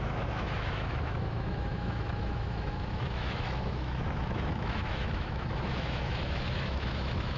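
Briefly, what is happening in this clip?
A go-kart engine running at speed on track. Its note slowly rises and falls as the kart speeds up and slows through corners, under heavy wind noise on the microphone.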